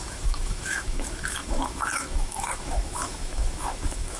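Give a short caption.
Close-miked biting and chewing of yakgwa cookies, with many small crisp crunches.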